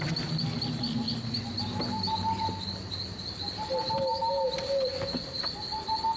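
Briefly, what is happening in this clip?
Night ambience: a steady, high cricket trill throughout.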